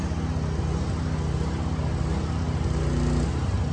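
A boom lift's engine running steadily, with a low, even hum.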